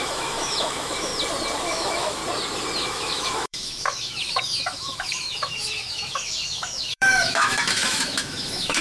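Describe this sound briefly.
Chickens clucking and chirping.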